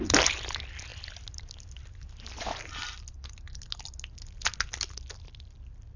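Wet, mushy food landing on a plate with a loud splat about half a second in, followed by softer squelching and a run of short light clicks.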